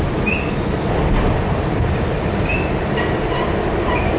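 New York City subway train running, heard from inside the car: a steady rumble of wheels on track, with a few brief high squeaks from the car.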